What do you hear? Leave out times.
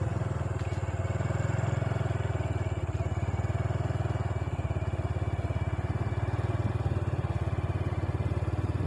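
Motorcycle engine running steadily while riding, heard from the rider's seat.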